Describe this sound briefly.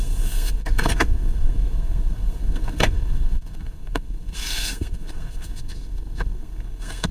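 Sharp single clicks from a Geely Binyue COOL's cabin fittings being worked by hand.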